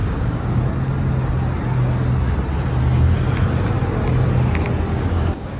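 City street traffic: cars driving past with a steady low engine hum under the road noise. The sound drops off suddenly about five and a half seconds in.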